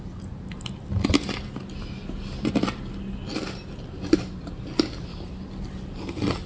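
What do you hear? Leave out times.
Close-up chewing of a fatty piece of mutton.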